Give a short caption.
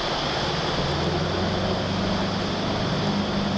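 A 4WD ute's engine running steadily as it wades slowly through a fast-flowing river, over the steady rush of the water and the splash of its bow wave.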